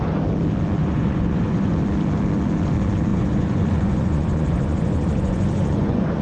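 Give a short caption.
Gyrocopter in flight: its engine and pusher propeller run steadily, heard through heavy wind rush in the open cockpit. The engine note shifts a few times as the aircraft manoeuvres.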